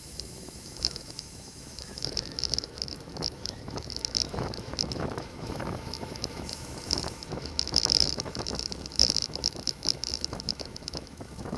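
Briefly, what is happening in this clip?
Road bicycles racing at speed: wind rushing over the onboard camera's microphone, with tyre and road noise and a constant run of rattles and clicks from the bike.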